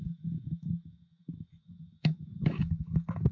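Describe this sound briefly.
Machete chopping into a hollow tree trunk: a handful of sharp, separate strikes.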